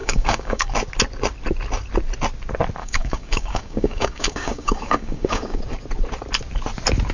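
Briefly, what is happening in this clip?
A person chewing a mouthful of sushi, picked up close by a lapel microphone: a dense, irregular run of wet mouth clicks and smacks.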